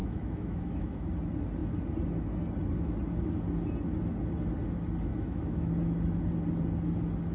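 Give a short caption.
Cabin noise of a Boeing 737-800 taxiing: a steady low rumble from the CFM56-7B engines at taxi power and the wheels rolling on the taxiway.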